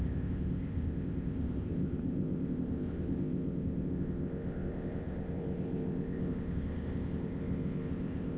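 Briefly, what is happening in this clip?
Can-Am ATV's V-twin engine running steadily under way.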